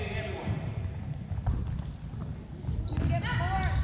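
A youth basketball game in a gym: a basketball bouncing on the hardwood floor amid voices calling out, with one call at the start and another near the end.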